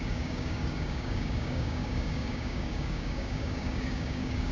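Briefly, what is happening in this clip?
Town-street traffic: a steady engine hum from buses and cars in the road over an even wash of road noise.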